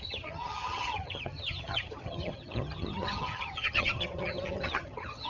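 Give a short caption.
A flock of chickens clucking and calling over one another, many short calls overlapping without a break.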